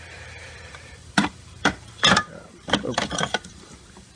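Trophies knocking against each other and a plastic storage bin as they are handled and rummaged through: three separate sharp knocks, the third the loudest, then a quick run of rattling clicks.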